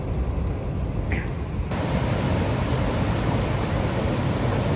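Waterfall: St. Mary Falls rushing into its rock gorge, a steady full hiss of white water that comes in suddenly about two seconds in. Before it there is a duller low rumble with a few faint ticks.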